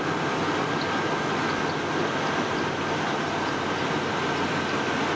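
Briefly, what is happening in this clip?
1995 Jeep Cherokee engine cold-started: the starter cranks briefly.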